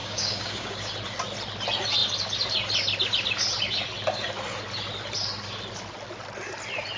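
Wire whisk stirring dry flour and cocoa powder in a metal baking tray: faint, quick scratching strokes, busiest in the middle. Birds chirp faintly in the background near the end.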